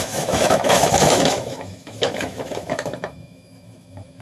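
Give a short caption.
Paper rustling and scraping as a sheet of junk mail is waggled back and forth under a door and pawed at by a cat.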